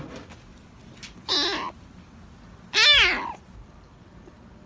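A kitten meowing twice, a short faint call and then a louder one that falls in pitch. It is crying from hunger, its voice hoarse from crying.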